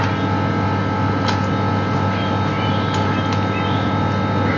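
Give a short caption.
Steady electrical appliance hum made of several fixed tones, with scattered soft clicks and smacks from eating with the fingers and chewing.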